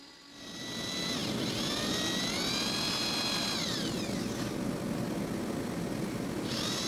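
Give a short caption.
Electric arc welding.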